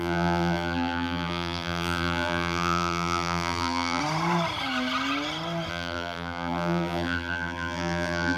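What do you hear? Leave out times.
A car doing donuts with its tires squealing steadily.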